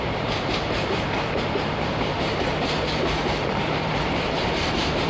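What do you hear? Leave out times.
Diesel train passing on an unelectrified line.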